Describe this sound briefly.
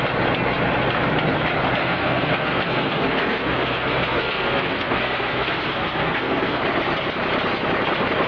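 Welger WSA 350 small square baler at work baling hay behind a running tractor: a loud, steady mechanical clatter of the pick-up and baling mechanism over the tractor engine's drone.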